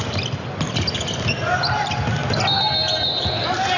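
Arena crowd noise with a basketball being dribbled on the hardwood court during live play. Near the end comes a short fluttering referee's whistle blowing for a foul.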